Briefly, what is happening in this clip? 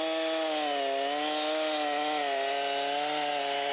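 Stihl MS 880, a large two-stroke chainsaw, cutting into a large oak log at full throttle.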